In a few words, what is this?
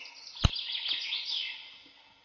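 pebbles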